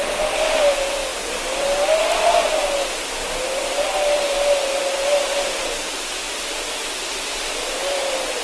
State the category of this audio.
Soundscapes > Nature